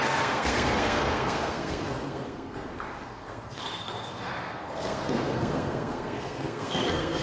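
Table tennis ball struck by the players' bats and bouncing on the table during a rally: a series of sharp clicks, a second or so apart, echoing in a large sports hall.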